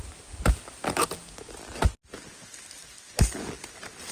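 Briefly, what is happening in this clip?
A blade or digging tool striking repeatedly, chopping and digging out a bamboo shoot.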